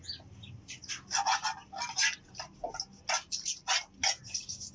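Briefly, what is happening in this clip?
Small brush scrubbing the inside of a rusted steel bowl.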